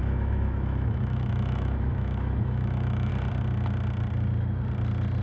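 Nissan 240SX's KA24E four-cylinder engine idling steadily just after a cold start, heard from inside the cabin.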